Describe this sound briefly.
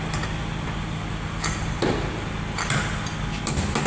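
Metal clips on a wooden plywood shipping crate being pried open with a hand tool: irregular sharp metallic clicks and knocks, about a dozen.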